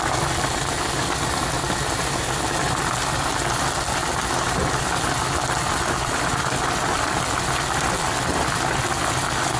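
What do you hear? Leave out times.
Instant ramen boiling hard in a stainless saucepan on a gas burner: a steady bubbling hiss, with a metal spoon stirring the noodles and now and then clicking against the pot.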